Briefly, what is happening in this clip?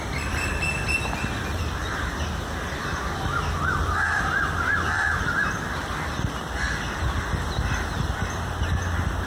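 Crows cawing.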